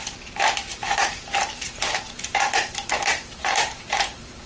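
Echo Speed Feed string-trimmer head being wound by hand, its plastic knob clicking as it is turned to wind in the trimmer line: a run of short, sharp clicks, irregular, at about three a second.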